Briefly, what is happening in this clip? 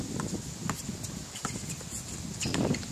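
A basketball bounces on a hard outdoor court in sharp thuds at irregular intervals, with players' footsteps. Wind rumbles on the microphone underneath.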